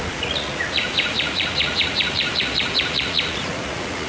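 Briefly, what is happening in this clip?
A bird sings one faint phrase over steady background hiss.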